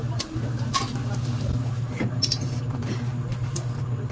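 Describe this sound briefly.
A metal fork tapping and clicking against a plate and an aluminium wok as fried bread pieces are handled, a few separate sharp clicks over a steady low hum.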